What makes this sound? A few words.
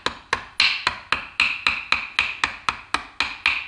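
knife carving wood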